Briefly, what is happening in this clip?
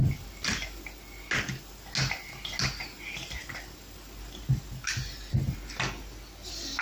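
Large plastic toy building blocks clicking and knocking against each other as they are handled and pressed together, about ten sharp clicks at an uneven pace.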